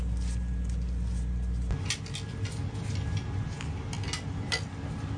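A Mercedes Sprinter's front brake rotor and hub spinning by hand on new wheel bearings while the bearing preload is being set: a steady low rumble that stops abruptly about one and a half seconds in. Scattered metallic clinks follow as large slip-joint pliers are fitted on the axle nut.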